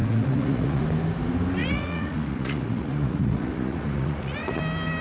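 A tabby cat meows twice, short rising-then-falling calls about two and a half seconds apart, over a steady low hum.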